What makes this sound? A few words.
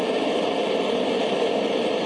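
hammer and anvil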